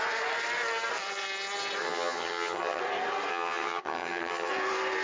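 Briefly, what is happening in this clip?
World Superbike racing motorcycles at high revs through a fast section, several engines overlapping and shifting in pitch as they pass.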